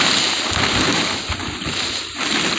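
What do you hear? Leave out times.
Large plastic tarpaulins rustling and crinkling as they are pulled and folded. The rustle is continuous and hissy.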